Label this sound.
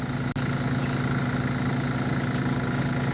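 air compressor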